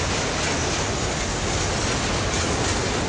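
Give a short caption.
A long freight train of open-top gondola wagons rolling past close by, making a steady, unbroken noise of steel wheels running on the rails.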